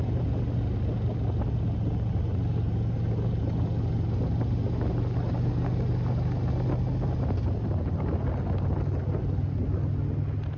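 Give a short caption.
Steady drone of a long stream of motorcycle engines passing, with wind buffeting the microphone.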